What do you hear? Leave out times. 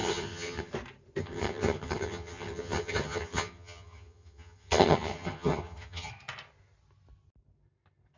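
Hands and a screwdriver taking apart a VHS video recorder's casing: a run of clicks and knocks of plastic and sheet metal, the front panel's plastic clips being pried loose.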